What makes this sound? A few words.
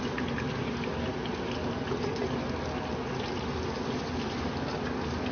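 frying oil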